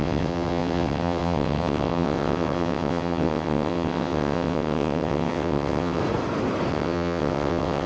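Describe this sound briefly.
Freight cars rolling past on curved track: a steady rumble of steel wheels on rail, with a few thin, high wheel squeals from the curve now and then. The loudness dips briefly late on before the rumble picks up again.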